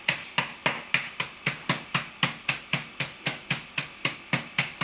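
Rapid, even knocking, about four sharp knocks a second, of ice-cream toppings being pounded by hand to break them up.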